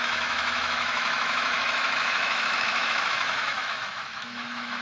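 Bauer 1641E-B SDS rotary hammer's electric motor running steadily on its low first-speed setting, as set by its internal speed-limit dial; it eases off briefly about three-quarters of the way through.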